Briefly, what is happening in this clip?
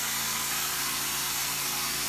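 Wood-Mizer portable band sawmill's gas engine running steadily.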